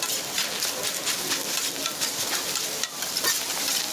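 Metal spatulas chopping and scraping egg and rice on a steel teppanyaki griddle: rapid, uneven clacks of metal on metal over a steady sizzle.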